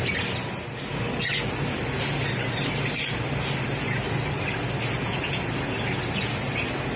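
Pet budgerigars chirping now and then, a few short chirps spread out, over a low steady hum.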